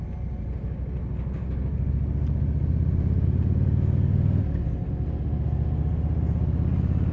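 Harley-Davidson V-twin motorcycle engine running on the road, a low steady engine note that grows louder about one and a half seconds in and dips briefly about four and a half seconds in before picking up again.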